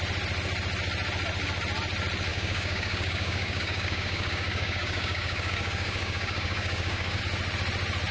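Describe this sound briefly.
Large band sawmill running with a steady, unchanging mechanical hum.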